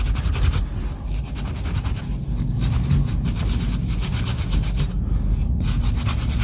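A small hand brush scrubbing rust off the steel grip frame of a Luger P08 pistol in rapid short strokes.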